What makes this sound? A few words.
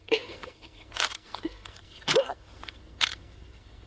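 rifle action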